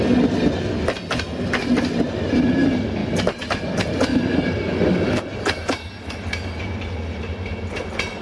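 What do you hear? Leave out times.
A CFR Class 65 (060-DA) diesel-electric locomotive sounds its single-tone horn.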